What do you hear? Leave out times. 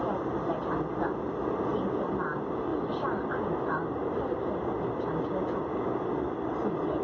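Cabin noise of an AREX 1000 series express train running.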